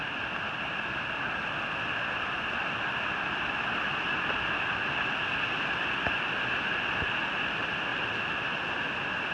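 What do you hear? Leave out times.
Steady rushing of a mountain stream.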